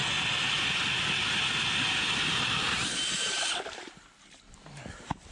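DeWalt cordless brushless drill driving a K-Drill ice auger through pond ice: a steady whine of motor and cutting flights. The drill stops about four seconds in, leaving a few faint knocks.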